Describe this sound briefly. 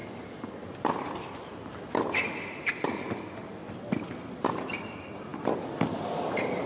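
A long tennis rally on a hard court.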